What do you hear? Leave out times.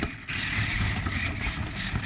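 A dog barking and yipping over and over, short high-pitched calls coming in quick runs, some close together.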